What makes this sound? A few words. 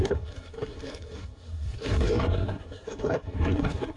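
dolly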